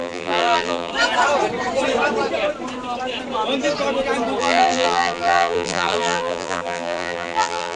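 Several people talking at once: passengers chattering in a crowded train carriage.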